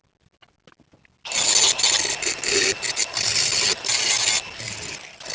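Cordless angle grinder cutting into a steel tube. After a second and a half of near silence with a few faint clicks it starts suddenly, a loud high-pitched grinding, and dips briefly before running on near the end.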